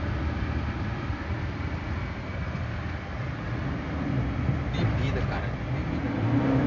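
A vehicle engine running with a steady low rumble, with faint voices mixed in.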